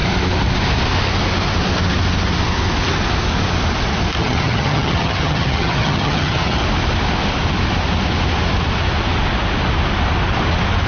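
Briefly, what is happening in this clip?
Wind buffeting the microphone as a steady low rumble.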